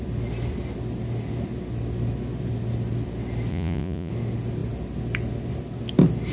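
Steady low room hum with a few faint ticks. A little over five and a half seconds in, a single sharp knock of handling noise, followed by about a second of rustling hiss.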